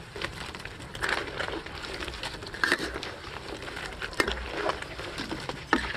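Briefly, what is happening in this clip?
Crabs frying in hot oil in a steel wok, crackling and sizzling continuously.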